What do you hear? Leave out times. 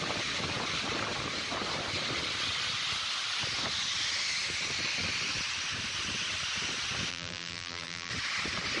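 Steady rushing hiss of a waterfall pouring down a cliff, with wind buffeting the microphone in irregular low gusts.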